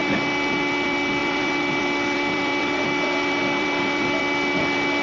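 Steady electrical hum made of several constant low and high tones over faint background hiss, with a few faint clicks.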